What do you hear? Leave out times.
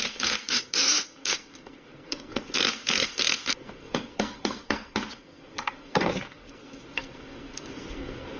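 A hammer striking a screwdriver used as a punch on an NP242 transfer case's output-end housing.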